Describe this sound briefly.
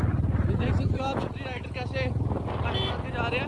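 Royal Enfield Bullet single-cylinder motorcycle engine running under way, heard from the saddle.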